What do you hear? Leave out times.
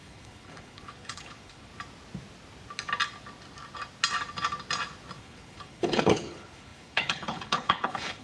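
Metal clinks and clatter of small hardware and a wrench: washers, a nut and a bulkhead fitting being handled and tightened on a fuel cell fill plate. Irregular sharp clinks, some ringing briefly.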